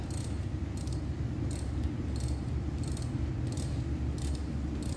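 Regular metallic scraping strokes, about one every 0.7 seconds, over a steady low hum.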